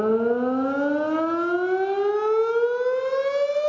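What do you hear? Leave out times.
Erick outdoor warning siren on a water tower sounding the city's curfew signal.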